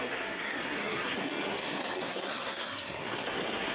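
Small surf washing on the beach, with wind on the microphone, and a rapid high-pitched clicking buzz from a spinning reel for about a second and a half, starting about two seconds in, as a hooked fish is fought on the rod.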